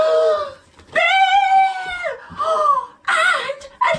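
A woman's gasp, then a long, high, drawn-out cry that falls away at the end, followed by two shorter vocal sounds: a theatrical cry of fright.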